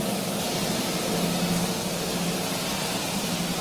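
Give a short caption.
Steady room noise: a constant hiss with a low hum underneath, like a fan or air conditioner running in a small room.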